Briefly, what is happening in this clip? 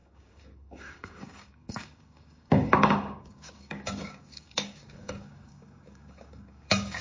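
Wooden spoon and metal slotted spoon knocking and scraping against an enamel bowl as food is mixed in it, in a run of irregular clatters.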